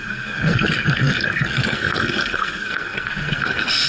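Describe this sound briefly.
Scuba regulator breathing heard underwater.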